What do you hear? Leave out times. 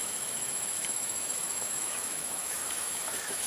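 Steady chorus of insects, crickets or similar, with a continuous high whine and a finely pulsing high trill.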